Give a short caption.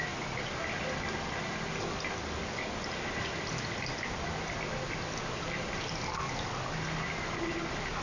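Thin stream of water running from a bathroom sink tap, trickling onto a hand and into the basin with scattered faint drips.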